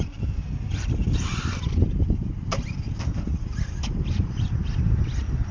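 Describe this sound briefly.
Traxxas Stampede 2WD RC truck with a brushless motor driving on concrete, with two short hissing scrubs of its tyres and several sharp clacks from the truck hitting and bumping over the surface, over a steady rumble of wind on the microphone.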